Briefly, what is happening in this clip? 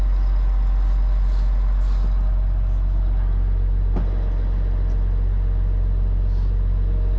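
Engine idling steadily with a deep, even hum. A few light clicks and knocks come from hands working at the opened console wiring.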